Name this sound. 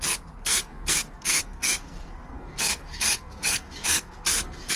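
spray can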